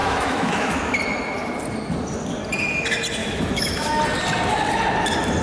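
Basketball gym ambience in an echoing hall: a steady din of distant players' and spectators' voices, with a few short, high sneaker squeaks on the hardwood court.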